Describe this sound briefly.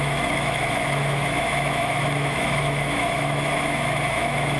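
Piston engines of a four-engined Avro Lancaster bomber running steadily, heard from inside the cockpit as a loud drone with a slow, regular throb as the engines beat against each other.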